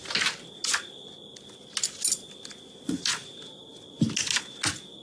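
Playing cards being dealt and flicked onto a felt card table: a series of about eight short, light snaps and slaps spread unevenly over a few seconds, over a faint steady high-pitched tone.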